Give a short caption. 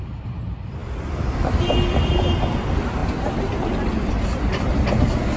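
Iveco intercity bus running through a street junction and pulling away, its engine and tyre noise over city traffic.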